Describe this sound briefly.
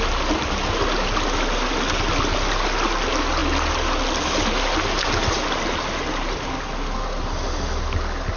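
Small freestone mountain stream flowing over rocks: a steady rush of running water.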